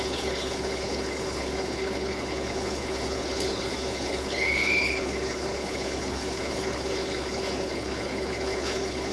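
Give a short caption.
KiHa 47 diesel railcar's engine heard from inside the car, running at idle with a steady hum.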